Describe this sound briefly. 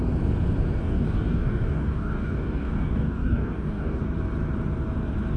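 Diesel engines of asphalt paving machinery (paver, tipper truck, road rollers) running steadily, with a faint steady whine over the engine noise.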